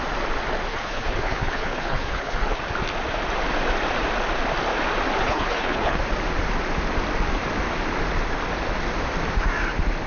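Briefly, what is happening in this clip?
Fast-flowing water of a river swollen by spring flood, a steady rushing hiss.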